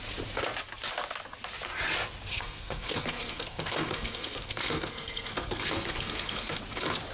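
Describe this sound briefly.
A desk telephone handled and dialled: a run of irregular clicks and knocks from the handset and phone base, over a steady low hum.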